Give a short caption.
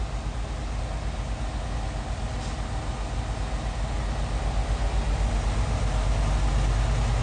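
Truck's diesel engine held at raised rpm to build air-brake pressure.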